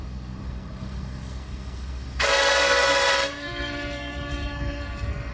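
A bus horn gives one loud blast of about a second, about two seconds in. Its tone hangs on more faintly for a couple of seconds after. A low engine rumble sits underneath.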